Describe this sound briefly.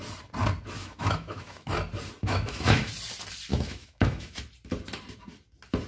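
Large tailor's scissors cutting through doubled pattern paper: a long run of quick crunching snips, with the paper rustling as it is turned and a couple of brief pauses.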